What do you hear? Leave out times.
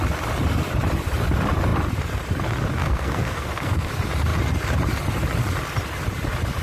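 Wind buffeting the microphone of a moving motorbike, an uneven low rumble over the steady noise of the engine and tyres on the road.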